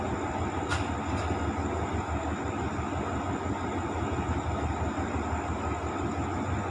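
Hitachi diesel-electric locomotive 4504 running as it creeps slowly along the platform: a steady engine rumble, with a single sharp click about half a second in.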